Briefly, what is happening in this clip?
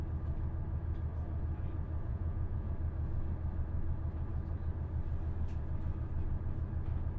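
Cabin sound inside a KiHa 110-series diesel railcar (KiHa 112-203) with its Cummins diesel engine: steady engine drone over running rumble as the train nears a station stop.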